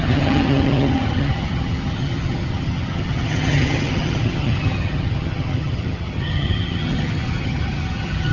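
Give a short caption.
Steady low engine rumble of passing road traffic.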